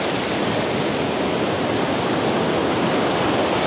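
Rough, storm-driven sea surf breaking and washing on the shore: a loud, steady rush that slowly swells and peaks near the end.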